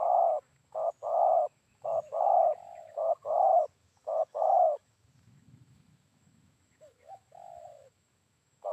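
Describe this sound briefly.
Spotted dove cooing: a run of about nine short coo notes.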